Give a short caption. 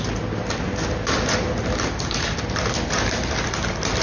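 A plastic snack bag of popcorn crinkling and crackling as it is torn open at the top and handled: a rapid, irregular run of crackles.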